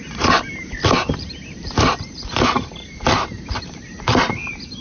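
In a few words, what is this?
knife chopping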